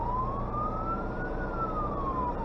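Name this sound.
siren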